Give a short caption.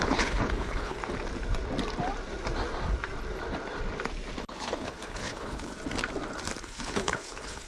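Mountain bike running down a dirt trail: a steady rush of tyre and wind noise on the camera microphone, broken by frequent knocks and rattles from the bike.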